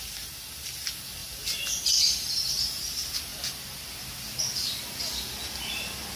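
Birds chirping in short high bursts, loudest a little under two and a half seconds in and again twice near the end, over low background noise, with a few faint clicks.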